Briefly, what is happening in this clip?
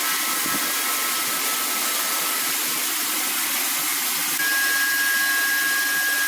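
Horizontal band sawmill cutting lengthwise through a squared log of red incense wood: a steady hiss of the blade in the wood with a thin high whine.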